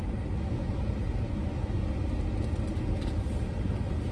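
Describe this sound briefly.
A car's air-conditioning blowing hard into the cabin.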